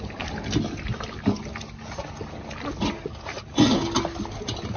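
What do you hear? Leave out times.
Wirehaired Pointing Griffon puppies lapping and slurping water from stainless steel bowls: a busy run of small wet clicks and splashes.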